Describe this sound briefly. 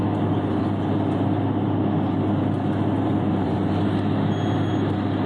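Tractor engine running steadily under load while it pulls a large square hay baler along a windrow: an even, unchanging drone with a strong low hum.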